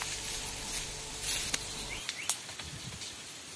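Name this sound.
outdoor ambience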